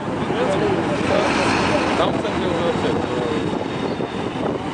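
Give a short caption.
Diesel engines of KrAZ six-wheel army trucks running as a convoy drives by at low speed, towing artillery pieces, with tyre and road noise.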